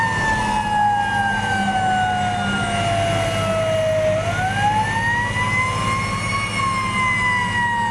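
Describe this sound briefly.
Fire engine's siren heard from inside the cab, wailing.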